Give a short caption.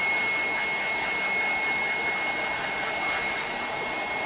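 Handheld leaf blower running: a rush of air under a high motor whine.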